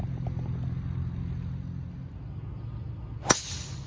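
A golf club striking a ball once, a single sharp crack about three and a half seconds in. Before it, a low rumble fades away over the first couple of seconds.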